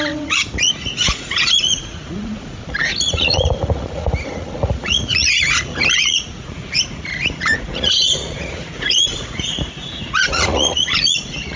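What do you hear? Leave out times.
A flock of rainbow lorikeets chattering as they feed: short, high-pitched calls in quick overlapping clusters, coming and going with brief lulls.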